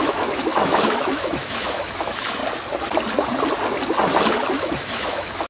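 Rushing water noise like surf, swelling and easing in regular pulses, that stops suddenly near the end.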